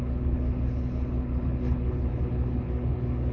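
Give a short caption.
Car ferry's engines droning, heard from inside a car on the vehicle deck.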